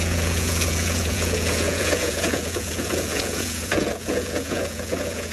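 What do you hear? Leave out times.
Shacman dump truck's diesel engine revving up and running hard as the tipper raises its bed.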